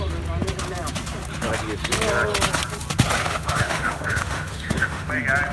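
Hoofbeats of a horse cantering on sand arena footing after clearing a show jump, with people's voices talking over them.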